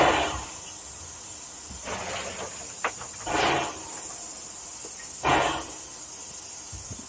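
Steady hiss of steam in the cab of Calumet and Torch Lake #3, a Mason Bogie 0-6-4T steam locomotive standing still, with several short louder rushes and one sharp click about two and a half seconds in.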